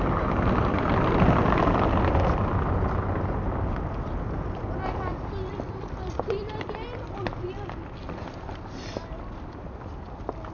Berlin: Vermessungspunkt Friedel- / Pflügerstraße - Klangvermessung Kreuzkölln ::: 13.02.2011 ::: 17:57
Berlin, Germany